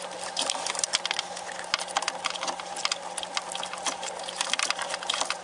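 Tape being unrolled and wrapped around a wiring harness: a rapid, irregular crackling of the tape peeling off the roll, over a steady low hum.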